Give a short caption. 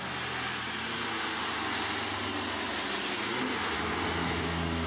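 Several cars passing one after another on a wet race track, their engines rising and falling in pitch as they brake and accelerate through the corner, over a steady hiss of tyres on wet tarmac.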